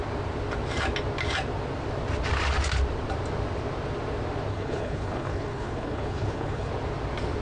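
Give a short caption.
Steady machine noise, a whir with a faint hum.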